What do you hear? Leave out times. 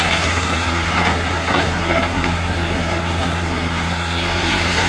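Heavy diesel construction machinery running: a steady low engine hum.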